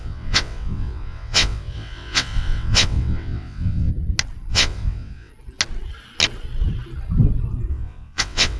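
Computer mouse clicks, sharp and irregular, about a dozen with some in quick pairs, over a faint low background rumble.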